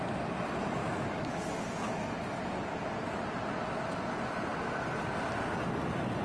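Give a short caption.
Steady rumbling noise with a faint constant hum from the cruise ship Artania's machinery as the ship passes close by.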